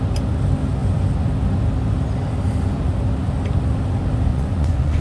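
Steady low background rumble with a constant hum, with one or two faint clicks.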